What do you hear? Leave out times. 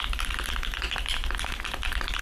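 Fast, continuous typing on an ai03 Polaris 60% mechanical keyboard with C3 Tangerine linear switches: a dense run of keystroke clacks.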